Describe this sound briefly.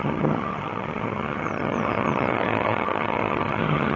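Airbus A321-200 jet airliner on final approach with gear down, passing low overhead.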